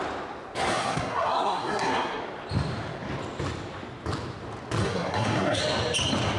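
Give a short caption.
Squash rally in an echoing court: the ball cracks off racquets and walls in irregular sharp strikes, and rubber-soled court shoes squeak on the wooden floor.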